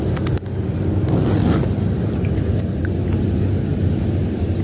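Steady low rumble of road traffic crossing a highway bridge, with a few light clicks about half a second in and a short swish about one and a half seconds in.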